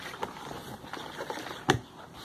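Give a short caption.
A plastic spatula stirring a liquid fabric-softener base in a bowl: soft swishing with scattered clicks and knocks as it hits the side of the bowl.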